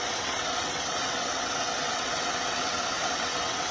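Handheld hair dryer blowing steadily on a painted wooden sign, drying the fresh exterior latex navy blue paint faster.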